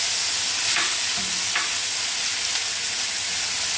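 Lamb chops searing fat side down in a pan on high heat: a steady sizzle with a few sharp crackles from spitting fat.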